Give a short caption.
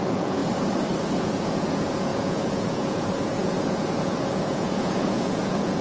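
Cessna 208B Caravan's single PT6A turboprop engine and propeller droning steadily, heard inside the cockpit, with a steady whine running through the noise.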